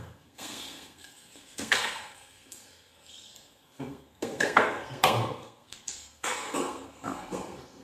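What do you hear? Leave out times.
Irregular knocks, clicks and scrapes of plastic and metal parts being handled inside the freezer compartment of an LG two-door refrigerator under repair.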